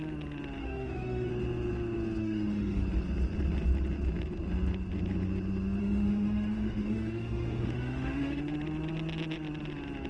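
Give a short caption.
Rotax Max 125 cc two-stroke kart engine, heard onboard at racing speed. Its pitch climbs steadily and drops sharply several times as it slows for corners, with a steady high whine above it.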